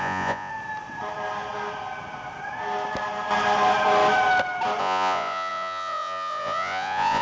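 Fire engine siren wailing: its pitch sinks slowly, then sweeps sharply up about six and a half seconds in and grows loud near the end.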